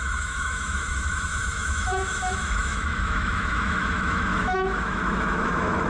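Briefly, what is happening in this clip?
Freight train hauled by a Croatian Railways 1141-series electric locomotive rolling directly over a camera set between the rails.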